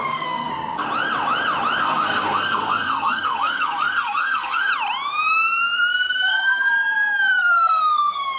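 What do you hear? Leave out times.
Emergency vehicle sirens in wail, slow rising and falling sweeps.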